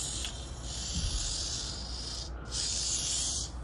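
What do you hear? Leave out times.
Tiny micro RC car's electric motor and gears whirring with a high hiss.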